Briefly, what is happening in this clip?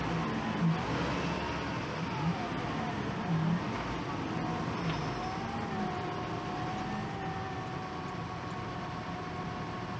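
Doosan DL420 CVT wheel loader working: its diesel engine runs steadily with whines rising and falling as it loads.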